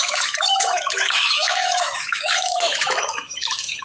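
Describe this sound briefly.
Water splashing and sloshing in a shallow net crowded with live fish as hands work through them, in many short, irregular splashes.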